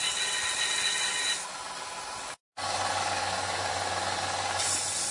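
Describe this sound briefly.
Small 200-watt electric belt sander running while a piece of beef bone is ground flat on it. A steady motor hum carries three long stretches of harsh, hissing grinding as the bone is pressed to the abrasive.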